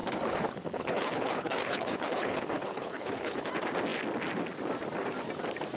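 Wind buffeting the microphone: a steady, fluttering rushing noise.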